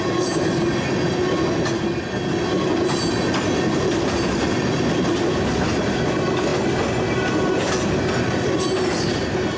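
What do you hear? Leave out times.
Freight train of tank cars rolling through a grade crossing: a steady rumble of wheels on rail, with repeated short high-pitched wheel squeals.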